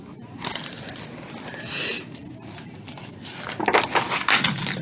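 Paper pages of a picture book being turned: soft rustling and crinkling in a few short spells, busiest near the end, with a few light taps as the page is handled.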